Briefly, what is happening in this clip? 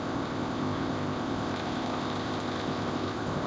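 Wooden fishing boats' engines running steadily under the rush of waves breaking against their hulls.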